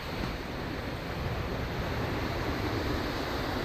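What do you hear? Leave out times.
Ocean surf breaking and washing against rocks and a seawall, with wind buffeting the microphone.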